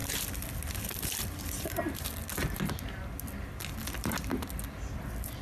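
Sticky foam-ball slime being squeezed and kneaded by hand in a plastic tub, giving irregular sharp pops and crackles with sticky tearing sounds. The slime is really sticky.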